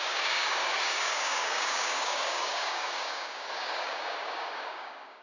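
Jet airliner passing low overhead on its landing approach: loud, rushing jet engine noise with a faint high whine that drifts slightly down in pitch. It cuts off abruptly near the end.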